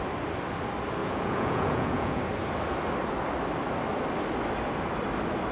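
Airbus A350-941 jet airliner taking off, its Rolls-Royce Trent XWB engines at takeoff power giving a steady, even jet noise, mixed with wind on the microphone.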